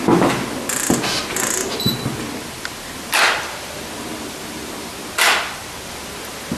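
A few soft footsteps on a hard floor, then two sharp clicks about two seconds apart, with a short ring after each.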